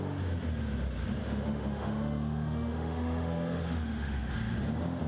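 Rebuilt Nissan KA24DE 2.4-litre four-cylinder engine in a 240SX running on a chassis dyno at a fairly steady, loud engine speed. Its pitch wavers slightly a few times.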